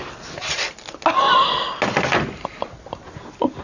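Handling noises: rustling and scraping with a few sharp clicks, in the second half, as a cast resin panel and its foam-board mold pieces are handled on a table.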